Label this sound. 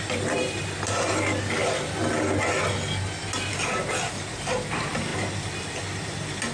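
spatula stirring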